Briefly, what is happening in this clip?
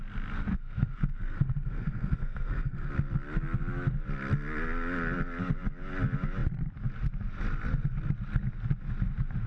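A motocross bike's engine revs hard, rising and falling in pitch through the gears as it accelerates and backs off. Heavy wind rumble on the helmet-mounted camera's microphone runs under it.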